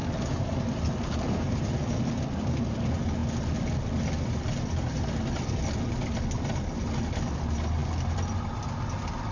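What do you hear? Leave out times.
Single-engine light aircraft's piston engine and propeller running steadily at low power while the plane taxis on a dirt airstrip, heard from inside the cockpit.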